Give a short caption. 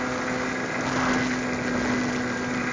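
Motor and propeller of a Zagi flying-wing RC plane heard from an onboard camera: a steady drone mixed with wind rush. Its pitch shifts slightly a few times.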